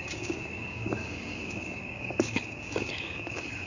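Footsteps over flagstones and dirt: a few soft scuffs and ticks, over a steady high-pitched tone.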